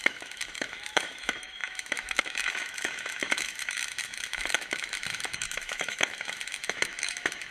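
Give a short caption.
Ground fountain fireworks spraying sparks with a steady hiss, under a dense run of sharp crackling pops and bangs from fireworks going off all around.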